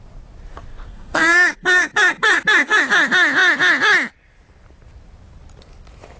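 Mallard duck call blown loudly: one long quack, then about a dozen quick quacks at roughly five a second, cutting off abruptly after about three seconds.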